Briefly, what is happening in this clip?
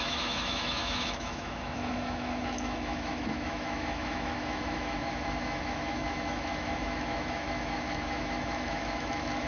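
Metalworking machine running steadily.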